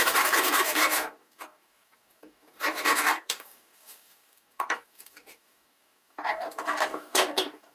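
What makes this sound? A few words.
hand saw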